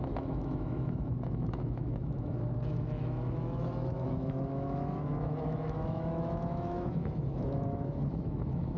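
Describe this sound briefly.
V8 engine of a racing car accelerating hard, its pitch climbing with the revs and dropping back at several gear changes.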